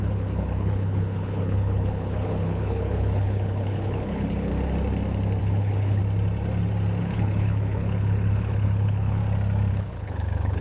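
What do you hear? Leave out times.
Goldoni Transcar 33RS utility tractor's Lombardini LDW 1503 three-cylinder diesel engine running at a steady low note while the tractor is driven.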